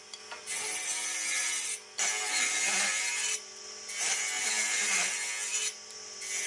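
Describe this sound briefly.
Table saw running, its blade cutting notches into small wooden strips in a dozen or so passes.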